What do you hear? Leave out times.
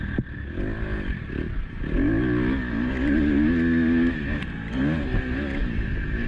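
KTM motocross bike engine under hard riding, revving up and backing off again and again.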